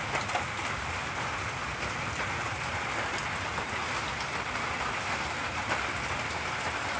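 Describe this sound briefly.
Steady rain of a thunderstorm.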